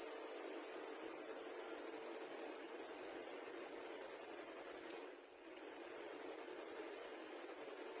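Crickets chirping outdoors in a steady, high, rapidly pulsing trill, which drops out briefly a little past halfway.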